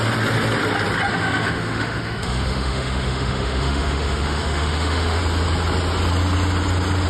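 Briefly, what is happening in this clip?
Allis-Chalmers farm tractor engine running hard under load as it pulls a weight-transfer sled, a steady low drone.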